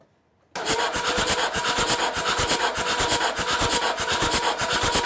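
Mercedes-Benz turbo diesel engine cranking over on its starter motor, starting about half a second in. The starter whines under a quick, even chugging beat. This is cranking for a compression test on cylinder two, which reads a healthy 385 psi.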